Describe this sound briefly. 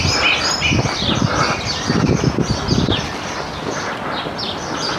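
Small songbirds chirping and singing.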